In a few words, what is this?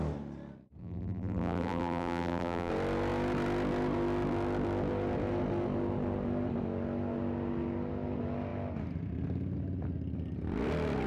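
motorcycle engine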